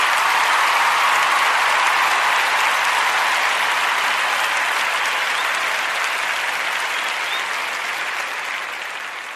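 Audience applause, loudest at the start and then slowly fading out.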